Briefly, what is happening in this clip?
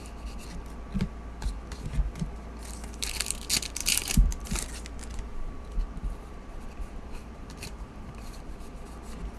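Stiff foil-bordered Topps Star Wars trading cards being flipped through by hand, sliding and clicking against each other.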